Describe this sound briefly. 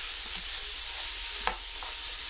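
Pearl onions and green beans sizzling in a frying pan while being stirred with a spoon, which scrapes and taps against the pan a few times.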